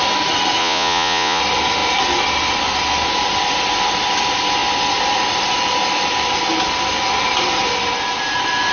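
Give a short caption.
Filament 3D printer running while it lays down the first layer.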